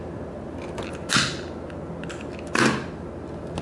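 Two sharp clicks about a second and a half apart, with a few faint ticks between, from hands handling wires and a small relay module.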